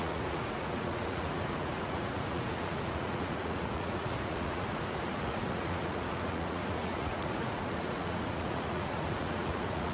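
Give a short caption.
River rapids rushing: fast water running over rock in a steady, unbroken wash of noise.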